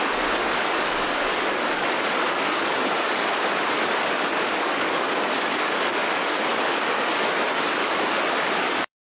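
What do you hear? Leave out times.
Fast-flowing river water rushing over rocks in shallow rapids.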